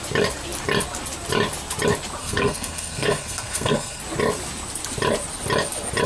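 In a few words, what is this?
pig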